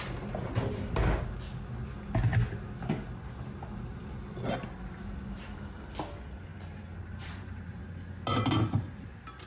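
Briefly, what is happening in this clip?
Kitchen clatter: a string of separate knocks and clinks of cookware, lids and utensils.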